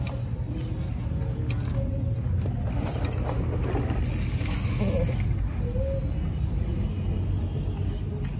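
Mountain bike's freewheel hub clicking as the bike coasts, over a steady low rumble of riding noise, with a brief hiss about midway.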